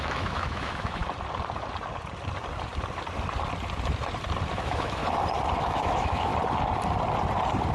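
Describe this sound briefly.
Wind rushing over a phone microphone held out of a moving car's window, mixed with the car's tyres rolling on the road.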